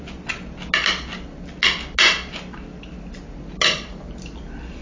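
Metal knife and fork clinking and scraping against a plate while cutting a pork cutlet: a series of separate sharp clinks, the loudest about two seconds in.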